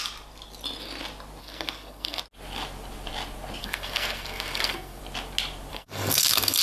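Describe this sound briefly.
Crisp puffed crackers crackling and crunching in short spurts as they are handled.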